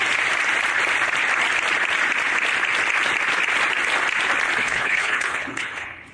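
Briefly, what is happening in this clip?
Audience applauding steadily.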